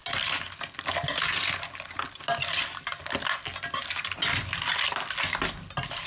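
A metal spoon scraping and clinking against a stainless steel mixing bowl as a raw blue crab salad is tossed. The scrapes and clinks come continually and unevenly, with the wet crab pieces and herbs turning over.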